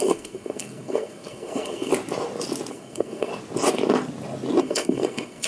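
A person biting and chewing fried chicken, with irregular sharp crisp clicks from the bites and chewing, more of them in the second half.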